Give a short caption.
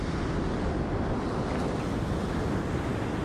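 Ocean surf breaking and washing over shore rocks in a steady loud rush, with wind buffeting the microphone.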